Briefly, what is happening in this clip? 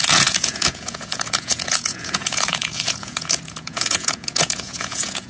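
Foil trading-card booster pack being torn open by hand and crinkled as the cards are slid out.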